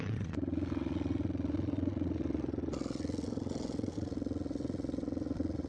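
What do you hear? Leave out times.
Four-stroke dirt bike engines running under throttle on a trail.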